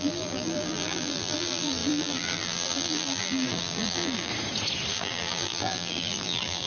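Steady high-pitched chirring of insects in the surrounding field, with faint distant voices underneath and a couple of light clicks near the end.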